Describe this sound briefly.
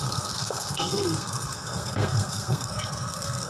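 Butter sizzling in a small nonstick frying pan.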